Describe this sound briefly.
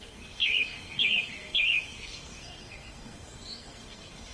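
A steady rushing noise with hens calling over it.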